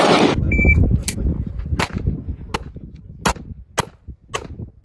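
Handgun fired in a steady string of about seven sharp shots, half a second to three-quarters of a second apart, opened by a loud half-second burst of noise.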